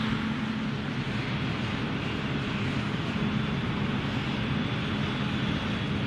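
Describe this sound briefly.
Forage harvester and tractor engines running steadily under load, with the dense hiss of chopped maize being thrown through the harvester's spout into the trailer.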